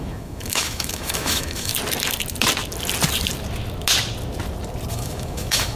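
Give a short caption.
Dry branches snapped by hand for kindling.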